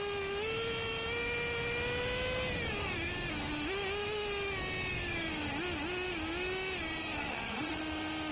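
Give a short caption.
Bycmo radio-controlled car's nitro engine, heard up close from on board, revving hard and easing off again and again.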